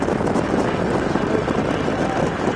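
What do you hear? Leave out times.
Steady rushing wind and road noise from a car moving at speed.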